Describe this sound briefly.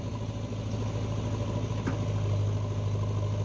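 Diesel engine of a JCB backhoe loader running steadily while the backhoe arm dumps soil and swings back.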